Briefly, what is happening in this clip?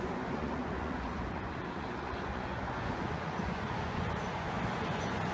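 Steady highway traffic noise: the low, even rumble of cars and heavy vehicles running along a multi-lane parkway, with no siren.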